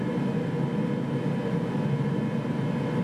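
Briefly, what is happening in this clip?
Gas-fired forge burner and blower running, heating a blade for heat treatment: a constant loud roar with a steady whine over it, unchanged throughout.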